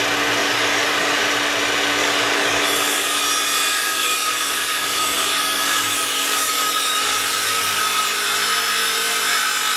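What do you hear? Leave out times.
A cordless driver runs in short bursts, driving screws into a 2x4 frame.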